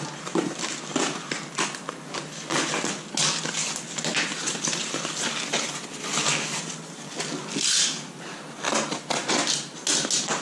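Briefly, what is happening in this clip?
Aluminium foil tape being unrolled, crinkled and pressed by hand around a plastic ventilation duct fitting: irregular crackling and crinkling.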